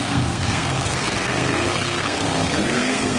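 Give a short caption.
Several demolition derby cars' engines running at hard throttle together, revving up and down in pitch as the cars charge and back up.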